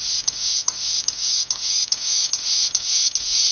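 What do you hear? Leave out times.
Grasshopper stridulating.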